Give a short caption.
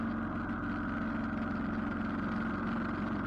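Motorcycle engine on the move, heard with wind rush: it picks up speed.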